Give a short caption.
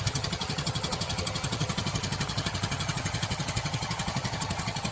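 Single-cylinder diesel engine of a two-wheel power tiller chugging steadily in a fast, even beat while its rotary tiller churns wet paddy-field mud.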